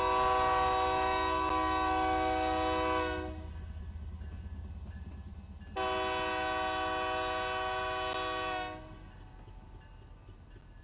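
BNSF diesel locomotive's air horn sounding two long chord blasts of about three seconds each, with a short gap between, as the locomotive reaches a road grade crossing. Beneath the horn is the low rumble of the locomotive's diesel engine.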